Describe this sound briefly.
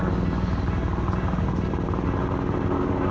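Helicopter flying overhead.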